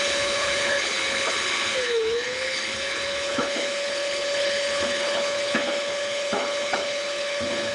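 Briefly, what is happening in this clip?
A small 2.5-gallon wet/dry shop vacuum spins up and runs with a steady whine as it sucks dryer lint up its hose.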